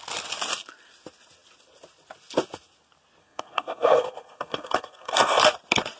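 Cardboard trading-card blaster box handled and torn open by hand: a few scattered taps and scrapes, then bursts of tearing and crackling cardboard in the second half, loudest about two-thirds of the way in, as the top flap is ripped open.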